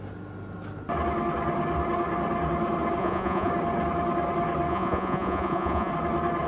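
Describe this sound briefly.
Elliot Victoria V2 milling machine drilling holes in a steel plate: steady machine running with a constant whine.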